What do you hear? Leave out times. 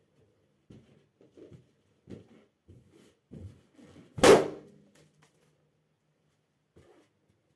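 Latex party balloons being stomped by a socked foot and bursting.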